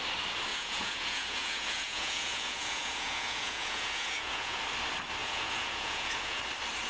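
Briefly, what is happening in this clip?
Motor-driven wood lathe running as a hand chisel cuts a spinning wooden rolling pin blank, a steady, loud, rough cutting noise with a faint steady whine from the machine.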